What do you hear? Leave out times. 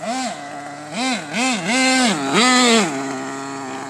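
OFNA radio-controlled truck's small nitro engine, revved up and let back down again and again in quick throttle bursts as it is driven, its pitch climbing and falling with each burst.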